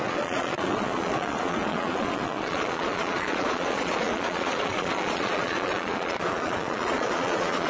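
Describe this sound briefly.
Steady running water with a continuous rushing sound, broken by a few faint clicks now and then.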